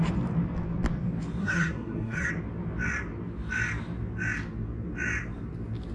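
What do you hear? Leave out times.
A crow cawing.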